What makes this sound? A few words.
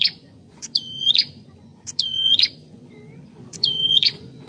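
tailorbird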